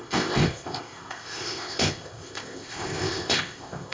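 Clogmaker's long hinged block knife cutting into a block of green wood: four sharp cuts, a quick pair near the start, then one about two seconds in and one about three and a half seconds in.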